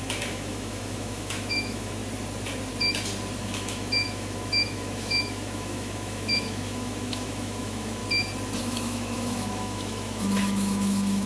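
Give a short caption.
Keypad beeps from a Cornley K-Lite electrolyte analyzer as its buttons are pressed.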